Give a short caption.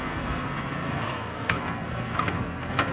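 A steady low background hum with hiss, over which a few light clicks of metal parts sound as a knob and locker washer are threaded by hand onto a screen-stretcher clamp bolt.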